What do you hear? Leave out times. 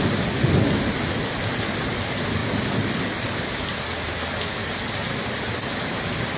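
Heavy summer rain falling steadily.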